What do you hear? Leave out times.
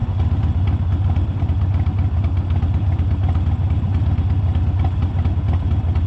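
Harley-Davidson motorcycle's V-twin engine running steadily, a constant low rumble with no revving or change in speed.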